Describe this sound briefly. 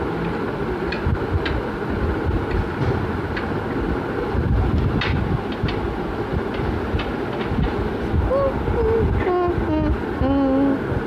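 Steady room hum with a few light clicks and taps as small glass nail polish bottles and their brushes are handled on a glass tabletop.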